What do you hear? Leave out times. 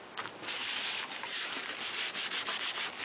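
Hands rubbing and smoothing a sheet of painted paper flat onto a glued book cover.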